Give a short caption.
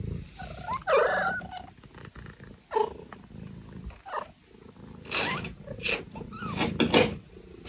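A litter of young British Shorthair kittens purring softly as they sleep in a heap.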